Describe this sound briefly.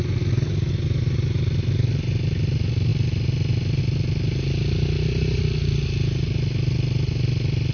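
Dirt bike engine idling steadily close by, its pitch shifting slightly a couple of times.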